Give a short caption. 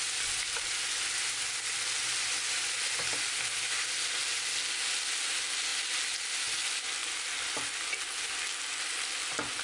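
Chicken pieces and leek sizzling hard in a stone-coated pot on a gas burner as they are turned with wooden chopsticks.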